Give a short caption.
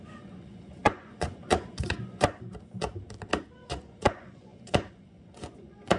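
Kitchen knife chopping vegetables on a cutting board.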